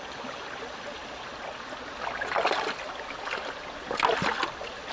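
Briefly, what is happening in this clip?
Shallow rocky stream flowing steadily, with short splashes from hands and feet working in the water.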